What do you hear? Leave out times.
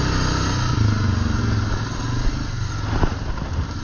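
Suzuki ATV engine running on a dirt trail, with clatter and knocks from the machine over bumps.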